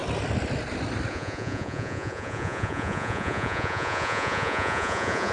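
Vintage farm tractors' engines driving past one after the other: a green tractor's engine going by close, then a blue Ford tractor's engine approaching and passing, fuller near the end.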